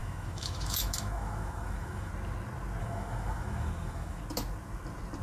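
Nordic-gold 50-cent euro coins clinking against each other in a cupped palm as fingers sort through the pile: a few light metallic clicks about half a second in, a single one a little before the end, and a quick cluster near the end.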